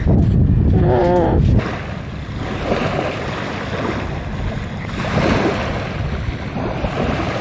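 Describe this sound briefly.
Wind buffeting the microphone over small waves lapping on a sandy shore, rising and falling in gusts.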